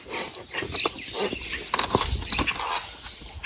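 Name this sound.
footsteps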